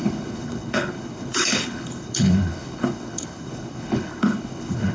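Metal fork clinking against a stainless steel pan of melted chocolate: a handful of short, sharp clicks, the loudest a quick cluster about one and a half seconds in.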